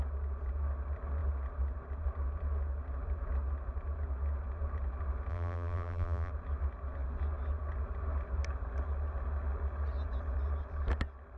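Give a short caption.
Wind buffeting the microphone of an action camera mounted on a road bike at speed: a steady heavy low rumble mixed with tyre noise on asphalt, broken by a few brief sharp knocks.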